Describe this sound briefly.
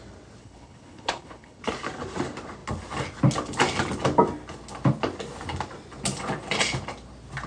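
Irregular handling noises: scattered rustles and light clicks and knocks as hair ties and hair things are handled and hair is pulled back and tied.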